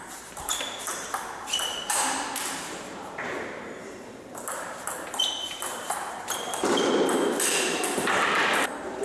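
Table tennis ball clicking off the bats and pinging on the table during rallies, each hit with a short bright ring. Louder voices come in for a couple of seconds near the end.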